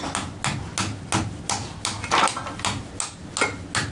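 A small hammer tapping a plastic wall plug into a drilled hole in a brick wall: about a dozen light, even strikes, roughly three a second.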